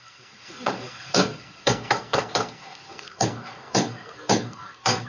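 Hammer striking the frame of a steel window grill: about eleven sharp metallic blows, a quick run of five around the middle, then four more spaced about half a second apart.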